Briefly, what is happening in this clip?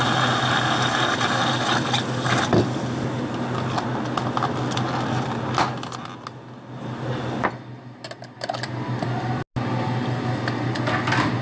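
Drink-making clatter: sharp clinks of ice and knocks of plastic cups and lids, in irregular bursts, over a steady low hum.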